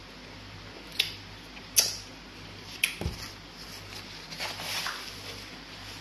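Close-up eating sounds: three sharp mouth smacks about a second apart, then a short soft rustle of a napkin about four and a half seconds in.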